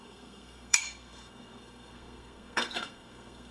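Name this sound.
spoon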